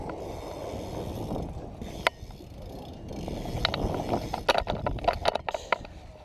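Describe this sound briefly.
BMX bike tyres rolling on the concrete of a skatepark, a steady rumble that swells and fades.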